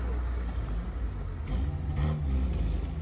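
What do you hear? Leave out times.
Off-road vehicle's engine running hard in low gear, revving up and dropping back several times.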